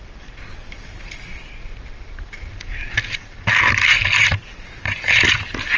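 Skis sliding through snow with light scraping, and two louder swishing bursts near the middle, the first the loudest, as snow-laden spruce branches brush against the skier.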